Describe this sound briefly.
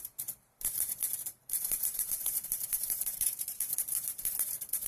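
1956 Olivetti Lettera 22 manual portable typewriter being typed on: rapid, uneven runs of sharp key strikes, broken by a few short pauses.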